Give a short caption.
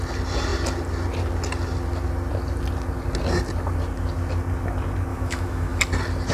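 Close-miked chewing and wet mouth sounds of a person eating fried instant noodles and rice, with irregular smacking clicks, over a steady low hum.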